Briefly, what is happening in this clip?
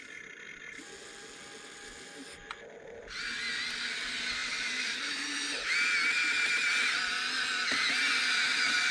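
Electric motors and gearboxes of a Huina 1593 RC model excavator whining as it works, with the pitch shifting as the controls change.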